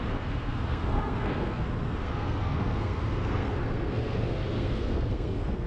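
Steady wind rush over the microphone of a moving motorbike, mixed with the engine and street-traffic noise.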